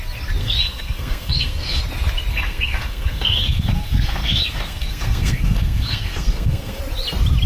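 Small birds chirping in short calls about every second, over the uneven rumble of wind buffeting the microphone.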